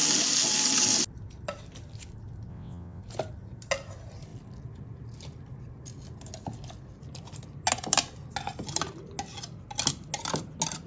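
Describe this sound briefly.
Chicken deep-frying in hot oil.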